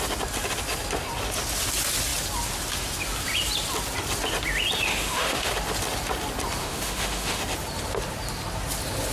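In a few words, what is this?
animal calls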